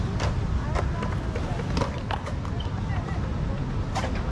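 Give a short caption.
Skateboards on a concrete skatepark: several sharp clacks of boards striking the concrete, over a steady low rumble, with the chatter of an onlooking crowd.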